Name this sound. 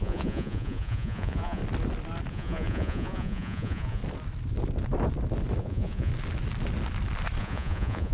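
wind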